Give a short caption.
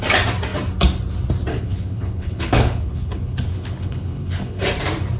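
Hands working at a Fluffie Stuffiez plush toy, pulling out its fluff: faint rustling with two light knocks.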